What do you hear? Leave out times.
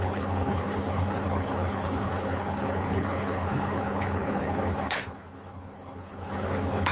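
Saucepan of cabbage and minced-pork soup simmering on a portable induction cooker, its steady electric hum under the noise of the bubbling water.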